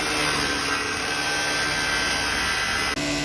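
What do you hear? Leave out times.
Corded angle grinder with a thin cutting disc running and cutting through a polyester wall panel: a steady motor whine over grinding noise.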